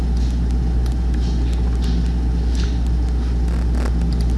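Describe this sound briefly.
Steady low electrical hum and background hiss, with faint scattered clicks.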